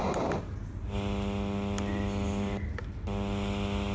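Wooden portable Bluetooth speaker in FM radio mode: a hiss of radio static that stops about half a second in, with a couple of sharp clicks, then a steady electrical buzz from the speaker that cuts out briefly near the three-second mark and returns.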